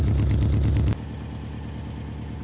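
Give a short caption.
Riding lawn mower engine running through a small aftermarket muffler, in several edited clips.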